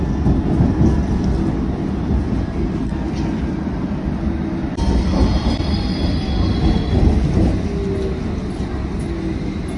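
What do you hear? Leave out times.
London Underground S Stock train running between stations, heard from inside the carriage: a steady rumble of wheels on track, with faint whining tones that glide in pitch.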